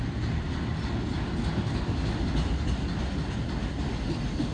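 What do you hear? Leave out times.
Freight train of autorack cars rolling past, with a steady heavy rumble of steel wheels on the rails.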